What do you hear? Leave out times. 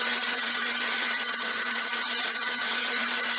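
A few light handling knocks.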